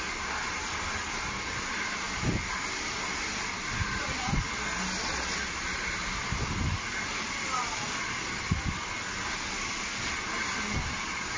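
Handheld hair dryer blowing steadily: a constant hiss of air with a faint steady whine. There are a few brief low thumps as the hair is worked with the dryer.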